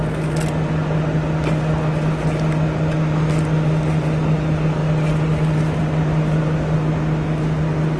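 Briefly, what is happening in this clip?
Impinger conveyor pizza oven's blower fans running with a loud, steady hum.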